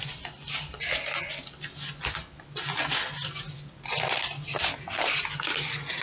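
Paper dollar bills rustling and crinkling as they are handled and sorted, a string of short, faint crackles that get busier and louder in the second half.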